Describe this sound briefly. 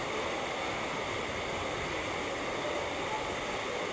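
Torrential rain pouring down steadily, an even, dense hiss with no break.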